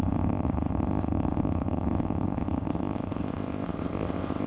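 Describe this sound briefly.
Harley-Davidson Forty-Eight's 1200 cc air-cooled V-twin running steadily through a Vance & Hines exhaust.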